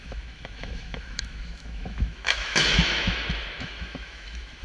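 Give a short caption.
Sled hockey on ice: sled blades hissing over the ice and stick picks clicking and digging in.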